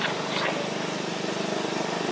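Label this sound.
ambient noise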